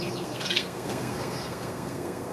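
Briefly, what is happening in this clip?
A flock of house sparrows chirping.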